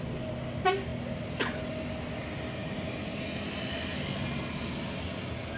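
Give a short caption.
Cabin sound of a moving coach bus: steady engine and road hum.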